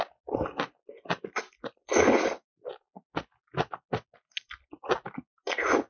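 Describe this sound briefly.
Close-up eating sounds: spicy black bean noodles being slurped and chewed, many short wet smacks and bites.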